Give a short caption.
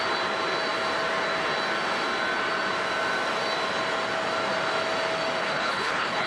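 Boeing 777-200 airliner's jet engines running steadily: an even rushing noise with several steady high whining tones that hold their pitch, at a constant level throughout.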